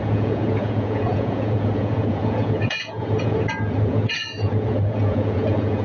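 A steady low engine hum, like a diesel idling, with two sharp metallic clinks from a wrench on the truck's wheel lug nuts about three and almost four and a half seconds in.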